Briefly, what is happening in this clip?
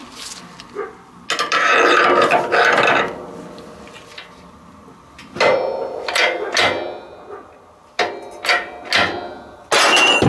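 Steel differential parts and hand tools clanking and clinking against the steel plates of a shop press as a Ford 8.8 differential carrier is handled and a bearing separator is fitted and tightened with a wrench. Irregular clusters of sharp metal knocks and rattles, with a short pause late on.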